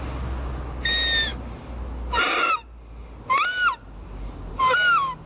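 Grass whistle: a blade of grass stretched between the thumbs and blown through, giving four short shrill squeals about a second apart, the first held steady and the later ones rising and falling in pitch. It is blown as an imitation of an agouti's call, to lure a larger animal.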